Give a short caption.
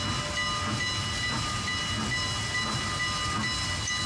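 Steam locomotive chuffing as it approaches.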